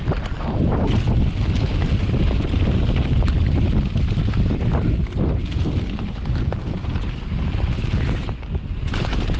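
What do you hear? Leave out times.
Downhill mountain bike riding fast down a muddy trail, heard from a chest-mounted action camera: wind rushing over the microphone over a heavy rumble of tyres churning through mud, with short clicks and knocks as the bike rattles over roots and bumps.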